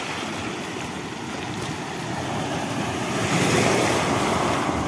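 Sea surf breaking and washing over pebbles and boulders at the water's edge, with wind buffeting the microphone. The surf swells louder about three and a half seconds in.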